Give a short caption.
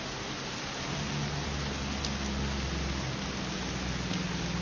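Heavy tropical downpour, a dense steady hiss of rain on vehicles and foliage.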